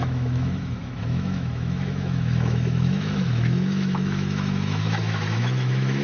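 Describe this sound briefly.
Off-road 4x4 engine running at a steady drone as the vehicle wades through deep water.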